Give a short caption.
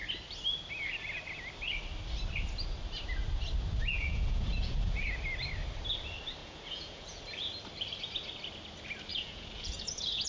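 Several songbirds singing and calling in short chirping phrases over a low steady background.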